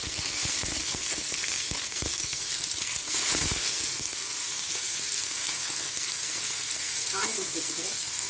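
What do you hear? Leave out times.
Chopped onions sizzling in hot oil in a pan, stirred with a spoon that scrapes and knocks against the pan now and then. This is the onions being sautéed as the base of a curry.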